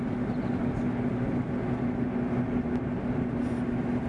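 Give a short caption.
A car driving at steady speed, heard from inside the cabin: a constant engine drone over continuous road noise.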